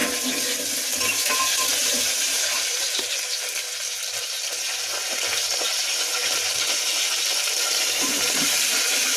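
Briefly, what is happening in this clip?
Chopped garlic sizzling in hot oil with cumin seeds in a pressure cooker, a steady frying hiss, while a metal spoon stirs and scrapes against the pot with many small clicks.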